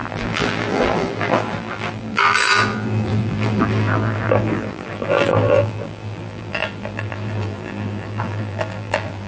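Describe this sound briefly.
Scattered metallic clinks and taps of an Allen key and machine screws as a milling-machine power feed unit is bolted to its mounting plate.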